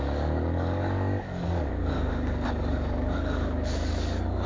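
Motorcycle engine accelerating under load on a climb, its pitch rising for about a second and a half, dropping briefly, then running steadier at a lower pitch.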